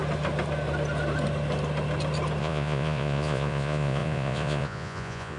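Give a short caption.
Small crawler bulldozer's diesel engine running steadily under load as it pushes soil.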